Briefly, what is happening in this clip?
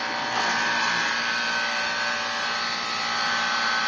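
Battery-powered portable power washer running on its turbo setting: a steady high-pitched motor whine with the hiss of the water spray.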